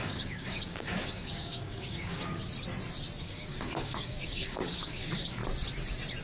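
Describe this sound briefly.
Birds calling in a dawn chorus over a steady high-pitched background chorus.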